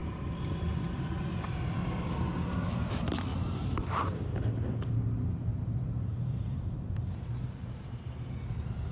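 A 2009 Audi A4's turbocharged four-cylinder engine idling with a steady low hum, with two light knocks about three and four seconds in.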